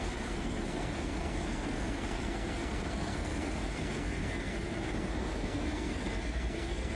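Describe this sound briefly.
Long freight train of empty autorack cars rolling past at close range: a steady rumble and clatter of steel wheels on the rails, unbroken throughout.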